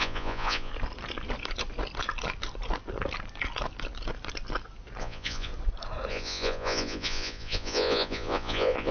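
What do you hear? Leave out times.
Close-miked mouth sounds of someone biting and chewing sea snail meat: dense, irregular sharp clicks and wet smacks.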